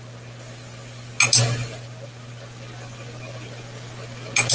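Computer mouse button clicked in quick pairs, twice: once about one and a half seconds in and again near the end, against near silence.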